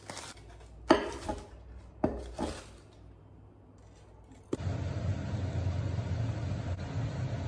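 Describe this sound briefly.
Aluminium foil being crinkled and peeled back off a plate.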